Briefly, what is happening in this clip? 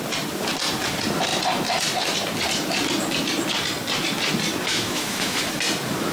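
Shih Tzu puppy licking its paw.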